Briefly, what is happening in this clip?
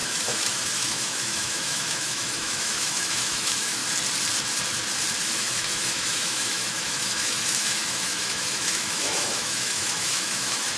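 Sliced onions sizzling steadily in a little oil in a frying pan on a gas hob, just starting to cook.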